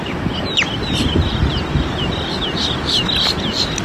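A bird calling: a quick run of short, high, downslurred chirps, roughly four a second, over a faint steady hiss of wind and surf.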